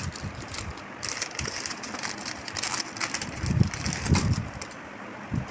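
Clear plastic jewellery packets crinkling and rustling as they are handled and opened, with a few dull knocks of handling a little past the middle.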